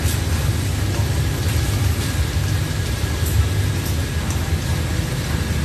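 Low, steady rumble of a diesel-electric locomotive idling at the head of a passenger train standing at the platform.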